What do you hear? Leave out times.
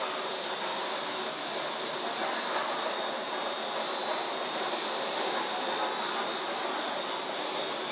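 Snack-pellet production machinery running: a steady mechanical din of electric motors with a constant high-pitched whine.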